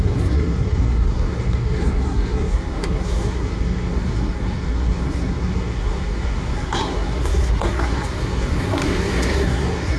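Tennis racket strikes on a hard court over a steady low outdoor rumble: a sharp hit about seven seconds in, a louder crack under a second later, and a softer hit about two seconds after the first.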